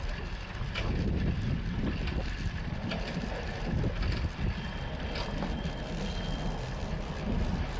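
Bicycle riding over a city street, heard through a handlebar-mounted action camera: steady low rumble from tyres and wind with irregular knocks and rattles from the bike. A faint thin high tone comes in briefly a little past the middle.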